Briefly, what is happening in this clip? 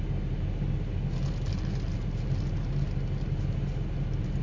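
Steady low hum of a car engine idling, heard from inside the car's cabin.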